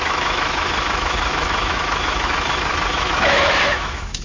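Tractor engine running steadily with a low rumble. A brighter, higher sound joins for about a second near the end.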